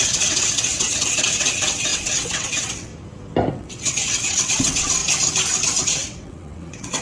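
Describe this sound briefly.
Wire balloon whisk beating oil into a dark liquid sauce in a stainless steel mixing bowl.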